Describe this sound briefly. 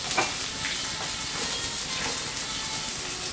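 Food frying in a pan on the stove: a steady sizzling hiss with scattered small pops.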